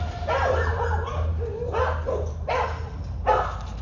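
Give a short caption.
American Pit Bull Terrier puppy giving repeated short yips and play barks as it plays with a ball.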